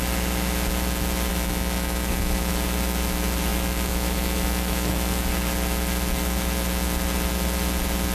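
Steady electrical hum with a faint hiss: room tone with no other events.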